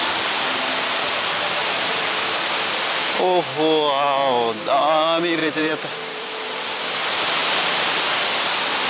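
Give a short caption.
Steady rush of falling and flowing water from a waterfall and its stream, an even, unbroken hiss.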